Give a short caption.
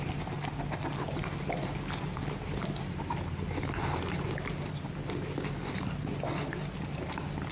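Dog licking and chewing at a rubber Kong food toy to get the food out: quiet, irregular smacks and clicks, with a few louder ones.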